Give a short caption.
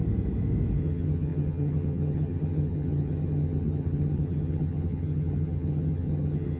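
Cabin noise inside a Boeing 737-800 descending on approach: its CFM56-7B jet engines and the rushing airflow make a steady, deep rumble, with faint steady hums above it.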